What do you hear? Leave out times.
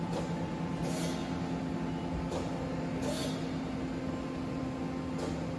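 Mori Seiki SL-154SY CNC lathe running with a steady mechanical hum.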